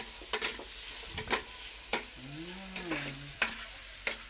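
Shrimp and squid balls sizzling in hot oil in a stainless steel pot while a spatula stirs them, knocking and scraping against the pot again and again.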